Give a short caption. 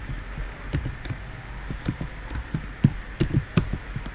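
Typing on a computer keyboard.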